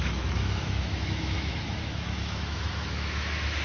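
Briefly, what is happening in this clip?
Tata truck's diesel engine idling steadily, with an even hiss over it.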